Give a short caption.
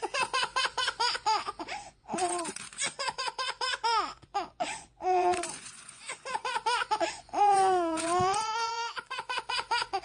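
Baby laughing hard in long bouts of rapid belly laughs.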